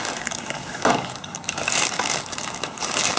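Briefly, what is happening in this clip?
Plastic packaging bags crinkling and a cardboard box rustling as they are handled.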